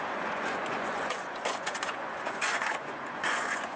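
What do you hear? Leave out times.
Steady road-traffic noise with many short, sharp clicks and knocks scattered through it.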